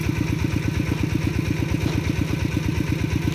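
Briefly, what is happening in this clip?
A small engine running steadily at idle, with a rapid, even beat.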